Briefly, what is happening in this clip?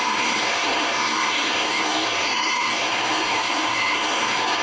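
Ron Popeil electric pasta maker running steadily, its motor humming and whining as it presses dough out through a tube-pasta die.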